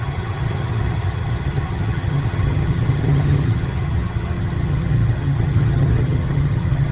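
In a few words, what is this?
train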